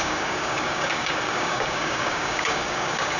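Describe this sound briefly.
Light, sharp clicks and taps at irregular intervals from handling and testing an opened CD player's mechanism, over a steady hiss with a thin high whine.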